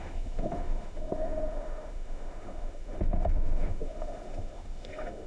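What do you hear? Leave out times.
Shallow sea water heard underwater through a camera housing: a steady muffled wash with gurgling, broken by several louder surges of turbulent water from waves breaking just overhead.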